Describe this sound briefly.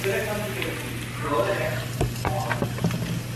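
Minced ginger and garlic with cumin and carom seeds sizzling in olive oil in a stainless steel sauté pan, a steady fine sizzle.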